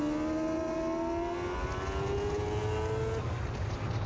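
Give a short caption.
Onboard engine of a litre-class sport motorcycle at track speed: its note sinks as the bike slows.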